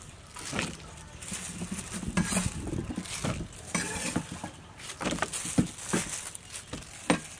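Cut taro root chunks being handled in a plastic bowl of water: irregular knocks and clatter with splashing.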